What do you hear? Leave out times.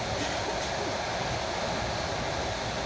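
Steady running noise of a Russian suburban electric train (elektrichka) at speed, heard from inside the carriage: an even rush of wheel, rail and air noise.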